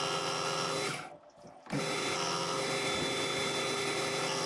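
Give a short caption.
Metal lathe spindle running, a steady motor and gearhead whine.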